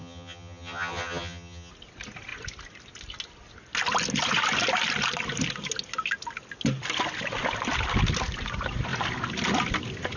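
Potatoes being washed by hand in a metal basin of water: water splashing and trickling as hands stir and lift the potatoes, with occasional knocks. Faint small splashes at first, then the splashing turns much louder about three and a half seconds in.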